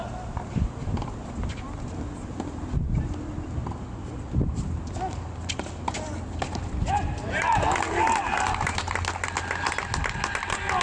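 Tennis ball struck by racquets a few times during a doubles rally, single sharp pops a second or more apart. From about seven and a half seconds in, spectators clap and shout loudly as the point ends.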